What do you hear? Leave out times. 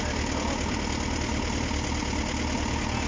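A fishing boat's engine running steadily at a constant speed, a deep continuous drone.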